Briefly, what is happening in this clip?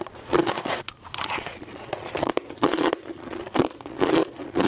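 Freezer frost being bitten and chewed.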